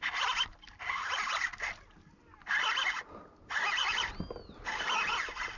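Fishing reel whirring in five short spurts as the angler cranks in a hooked fish.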